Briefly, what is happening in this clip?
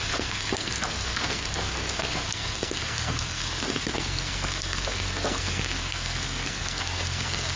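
Steady rain falling on leaves and wet ground.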